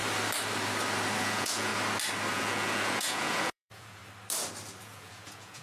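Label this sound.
hammer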